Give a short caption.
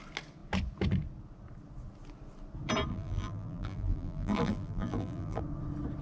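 Scattered knocks and clatter of framing lumber being handled.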